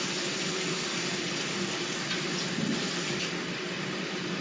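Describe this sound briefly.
Water running steadily, with a few scattered knocks, during the rinse of a tiled kitchen floor.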